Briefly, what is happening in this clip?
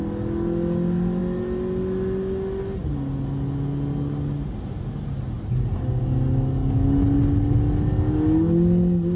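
Volkswagen Polo GTI's 2.0 TSI turbocharged four-cylinder engine heard from inside the cabin, pulling hard through the gears. Its pitch climbs in each gear and drops back at each of several gear changes.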